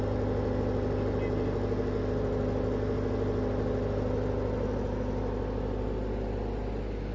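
Doosan 30 kVA diesel generator set running steadily with a constant hum, carrying a partial load of about 17 amps from an inductive load bank. The sound eases slightly near the end.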